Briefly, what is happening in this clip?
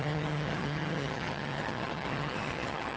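Steady city street noise.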